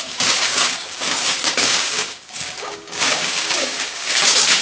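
Stiff holographic foil gift bag crinkling and rustling in bursts as hands dig into it. A short wordless voice sound comes about three seconds in.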